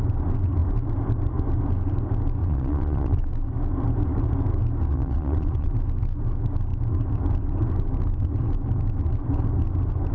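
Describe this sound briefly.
Steady low rumble of a bicycle rolling over tarmac, with road vibration and tyre noise carried through the mount into an action camera fixed low on the bike's front end.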